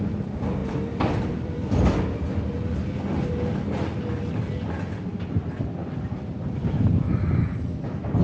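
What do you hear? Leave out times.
Excavator working at a demolition site.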